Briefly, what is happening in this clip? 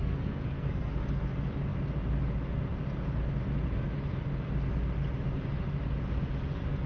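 A nearby engine idling with a steady low hum that keeps an even pitch and level throughout.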